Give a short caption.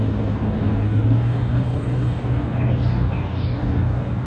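Steady hum of road traffic from a nearby highway. A bird calls over it.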